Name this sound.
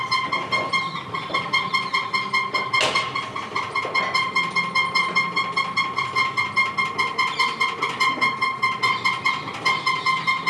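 drone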